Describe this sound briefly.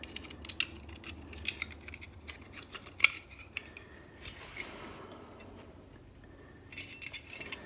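A GM seatbelt buckle being handled and pressed together, the plastic cover going over the chrome metal latch: scattered small clicks and clinks of plastic and metal.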